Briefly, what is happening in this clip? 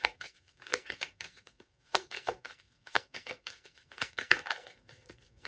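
Tarot cards being handled and shuffled: faint, irregular rustling and light clicks of card stock, many times over.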